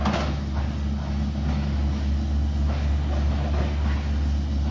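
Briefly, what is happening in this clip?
Hitachi hydraulic crawler excavator's diesel engine running steadily at a low drone.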